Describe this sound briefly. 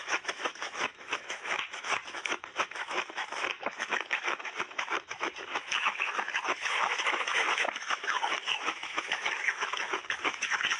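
Close-miked crunching and crackling of frozen layered shaved ice as it is bitten and chewed in big mouthfuls: a continuous run of crisp cracks.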